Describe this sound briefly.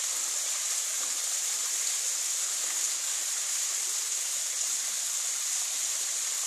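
Thin waterfall pouring off a rock overhang and splashing into a shallow pool: a steady, unbroken hiss of falling water.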